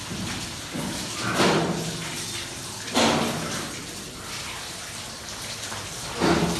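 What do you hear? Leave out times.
Water running from a row of wall taps as several people wash for ablution (wudu), with a steady splashing and rushing and several short louder bursts of splashing or voices.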